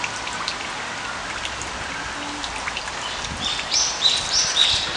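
A small songbird singing a repeated two-note phrase, high note then lower note, about three notes a second, starting a little past halfway through over faint outdoor background.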